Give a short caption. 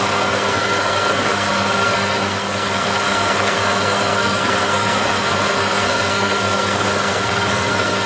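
Milling machine cutting a metal bar with a 12 mm carbide end mill: a steady running sound from the motor and spindle, with a constant tone and the noise of the cut, shifting slightly in pitch a few times. The spindle is below 1000 rpm, a speed the machinist thinks too slow for a good finish.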